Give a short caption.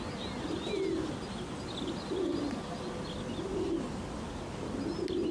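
A dove cooing.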